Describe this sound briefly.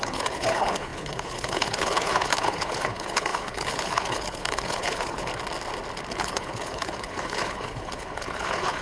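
Heavy rain drumming on a car's roof and windscreen, heard from inside the cabin as a dense, steady patter of countless drops.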